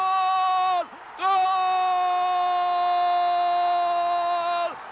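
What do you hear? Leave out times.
A sportscaster's drawn-out goal cry, a shouted "gooool" held on one high note.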